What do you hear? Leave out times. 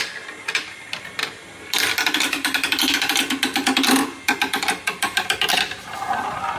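Glass marble rolling and clattering through a plastic marble run.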